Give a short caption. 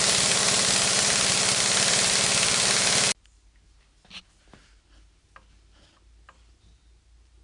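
Impact wrench hammering on the engine-mount bolts: a few short bursts.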